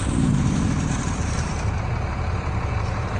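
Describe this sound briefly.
Heavy truck and roller engines running steadily.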